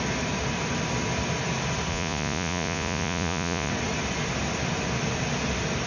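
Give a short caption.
Steady hum and hiss of fans and machinery running in a powered-up jet cockpit, unchanging throughout.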